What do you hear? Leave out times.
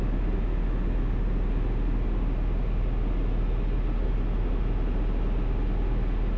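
Helicopter cabin noise in steady flight: a constant deep drone under a dense, even rush.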